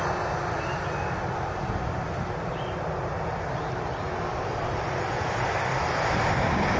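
A Lockheed C-130 Hercules's four turboprop engines running with propellers turning as the aircraft moves on the runway ahead of takeoff. The sound grows louder near the end.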